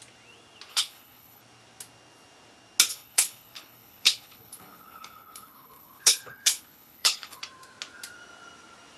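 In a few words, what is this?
wrench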